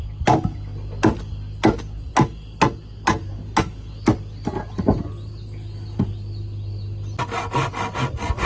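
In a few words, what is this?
machete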